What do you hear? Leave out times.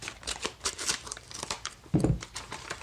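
A padded paper mailer being torn open by hand.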